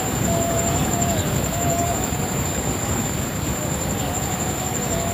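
Steady high-pitched insect trill in forest ambience, with a low rumble underneath and a faint wavering lower tone coming and going.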